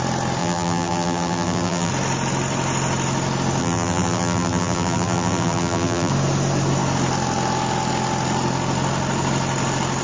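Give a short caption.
Wheel Horse D-series garden tractor's engine running steadily under load, driving its front-mounted snowblower as it throws snow, with a steady high whine over the engine hum.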